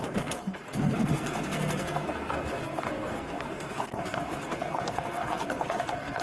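Just-boiled water poured in a steady stream from a kettle into an amber glass pot on a gas burner, splashing and bubbling with many small crackles.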